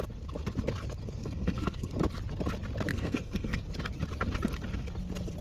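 Black cloth wiring-harness tape being unrolled and wrapped around a bundle of wires: faint, irregular ticks and rustles as the tape peels off the roll and the wires are handled.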